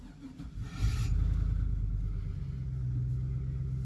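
2001 GMC Yukon's V8 cranked by the starter for about a second, then catching and starting right off with a sudden jump in level. It runs at a fast idle and settles into a steady idle about two and a half seconds in.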